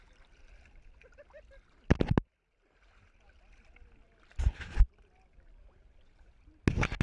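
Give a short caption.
Water splashing and gurgling as a person hauls himself along on his back through water under a wire-mesh cage, with the camera right at the surface.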